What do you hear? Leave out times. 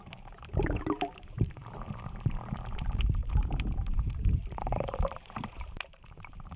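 Muffled underwater sound picked up by an action camera below the surface: irregular low rumbling and gurgling surges of water moving around the camera as the snorkeler swims.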